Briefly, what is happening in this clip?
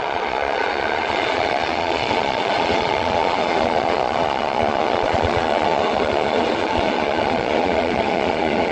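A pair of coupled EN57ALc electric multiple units passing by. The rush of wheels on rail and running gear swells as the train draws level and fades as it moves away.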